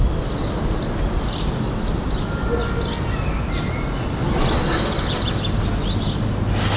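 Small birds chirping now and then in short high calls over a steady low rumble of outdoor city background, which swells into a louder hiss near the end.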